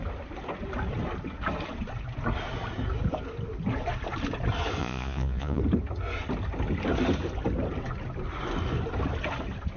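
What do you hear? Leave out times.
Wind buffeting the microphone and water sloshing and splashing around a capsized wooden Goat Island Skiff, with irregular knocks from the hull and rigging as it lies on its side in the waves.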